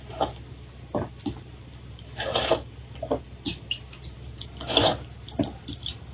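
Close-miked eating sounds: a metal spoon clicking against a glass bowl and dipping into broth, with two louder wet slurps about two and a half and five seconds in.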